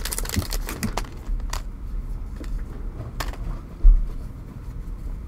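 Foil wrapper of a 2022 Topps baseball card pack crinkling and tearing as it is peeled open by hand. Then the stack of cards is handled, with a dull knock about three and a half seconds in.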